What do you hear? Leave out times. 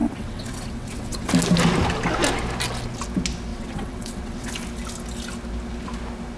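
Water dripping and splashing lightly in a toilet bowl.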